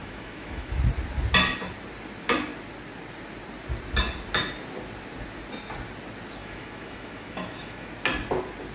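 A stainless steel ladle clinking against a metal pot and bowls as chicken is scooped out of the broth and served: several sharp clinks, each ringing briefly, with a few dull low knocks.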